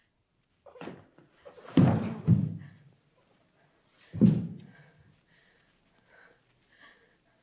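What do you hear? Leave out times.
Two heavy impacts in a room.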